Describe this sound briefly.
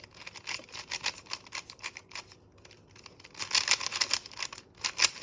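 Plastic 3x3 speed cube being turned fast by hand during a solve: quick runs of rattling clicks from the layers, broken by short pauses.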